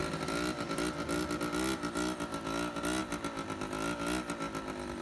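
Small scooter engine running just after a kick-start, with fresh carburettor jets fitted. Its pitch wavers rapidly and regularly up and down, about three times a second, then steadies near the end.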